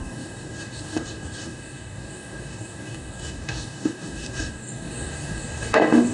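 Steel ulu knife blade cutting through a tomato on a wooden cutting board: soft scrapes and light taps of the blade on the wood. Near the end comes one louder knock as the knife is set down on the wooden bench, and then the sound cuts off abruptly.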